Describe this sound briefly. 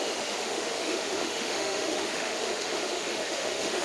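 Shallow stream water running and trickling over rocks, steady throughout.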